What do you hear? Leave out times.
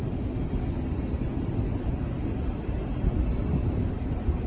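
Steady low outdoor rumble.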